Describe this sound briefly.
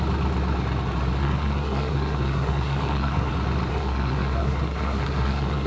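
First-generation Chevy S-10 drag truck's engine idling steadily at a low, even pitch, with no revving.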